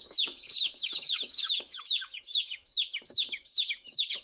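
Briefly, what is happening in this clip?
A brood of day-old chicks peeping: many short, high peeps, each sliding downward in pitch, overlapping in a continuous chorus.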